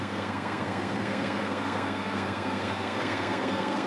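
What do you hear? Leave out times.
A Rio Grande diesel locomotive running as it approaches and passes.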